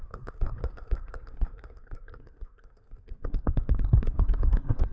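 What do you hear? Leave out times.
ASMR mouth sounds made into a cupped hand right at the microphone: a fast, dense run of wet clicks with a low rumble.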